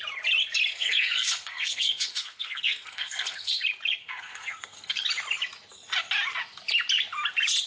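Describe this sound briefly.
A flock of budgerigars chattering and warbling without pause, a busy mix of rapid chirps, clicks and squawks, with a flutter of wings as a budgie flies.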